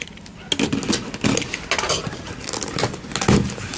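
Packing tape on a cardboard box being slit with a utility knife and the flaps pulled open: irregular crinkling, tearing and scraping of tape and cardboard, with one sharp knock about three and a half seconds in.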